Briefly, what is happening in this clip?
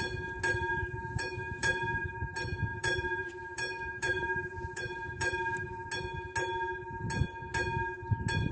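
Level-crossing warning bell ringing with rapid, evenly spaced strikes as the red warning lights flash.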